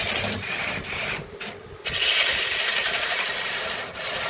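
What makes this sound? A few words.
wood rasp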